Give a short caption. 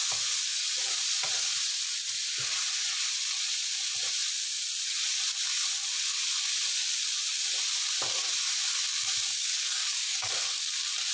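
Cassava and papaya leaves sizzling in hot oil in a wok: a steady frying hiss.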